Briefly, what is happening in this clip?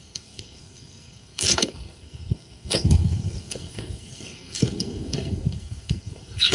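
Camera handling noise: a few sharp knocks and rubbing as the handheld camera is moved.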